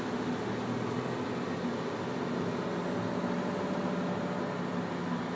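A car's steady drone of engine and tyre noise while driving, picked up by a dashcam inside the car.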